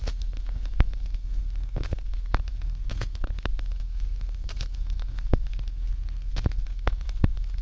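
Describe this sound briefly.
Dense, irregular crackling and popping over a steady low hum, with no tune.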